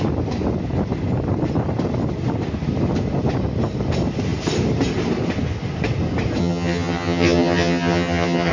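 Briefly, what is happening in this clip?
Running noise of a moving train heard from on board: a steady rumble with the clickety-clack of wheels over rail joints as it runs past a standing goods train.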